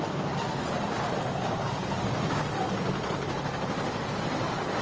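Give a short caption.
Freight train cars rolling past: a steady, loud rumble of steel wheels on the rails.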